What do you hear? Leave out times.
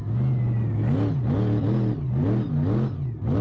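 The 1520-horsepower King Sling mega truck's engine revving hard and falling off again and again as the truck is driven at full effort over a dirt track.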